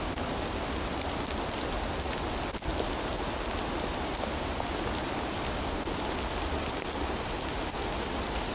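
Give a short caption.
Steady soft pattering of wet snow falling on spruce branches and leaves, with many scattered light ticks, over a low steady rumble.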